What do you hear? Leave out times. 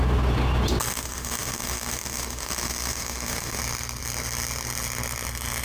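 Clarke 180EN wire-feed welder running flux-core wire: the arc crackling and sputtering as a bead is laid on steel tubing.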